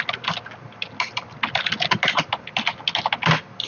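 Typing on a computer keyboard: a quick, irregular run of key clicks, several a second, fairly faint.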